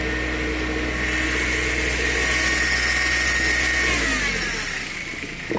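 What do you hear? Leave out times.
An 18 hp compact tractor's engine running steadily at working speed while it pulls a stump through a block-and-tackle rig.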